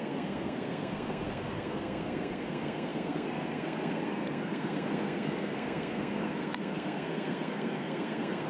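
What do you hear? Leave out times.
Steady rush of river water pouring over a low-head dam spillway and churning in the current below.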